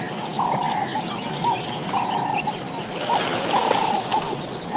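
Frogs calling in a steady chorus: short croaking notes, some longer and some clipped, about two a second, with fainter high chirps above them.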